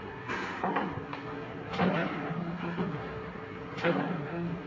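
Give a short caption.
Hand-fed sheet die-cutting machine running through its cycle.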